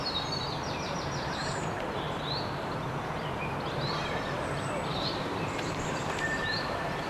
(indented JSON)
{
  "title": "Botanic Gardens",
  "date": "2020-03-27 17:00:00",
  "description": "The gentle and soothing paradise of Belfast seemed unchanged, while there would more people on a Friday afternoon. Nature always stood above any of the sounds us humans would generate in this magnificent playground.",
  "latitude": "54.58",
  "longitude": "-5.93",
  "altitude": "17",
  "timezone": "Europe/London"
}